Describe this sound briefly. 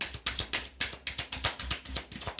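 A deck of oracle cards shuffled by hand.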